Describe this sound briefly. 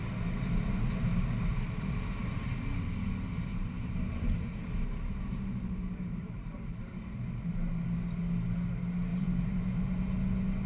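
BMW 1M's twin-turbo straight-six driven hard on track, heard from inside the cabin along with road and wind noise.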